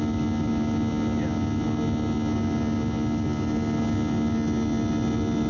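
Boeing 737-700's CFM56-7B turbofan engines heard from inside the cabin in the climb after takeoff: a steady drone with strong low humming tones over an even low rumble.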